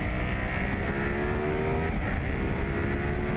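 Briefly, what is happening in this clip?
KTM 990 SMR's V-twin engine under hard acceleration on track.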